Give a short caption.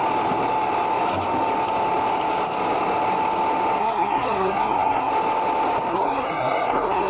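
Backhoe engine running steadily under load, with a steady high-pitched whine over the engine noise as the boom and bucket work.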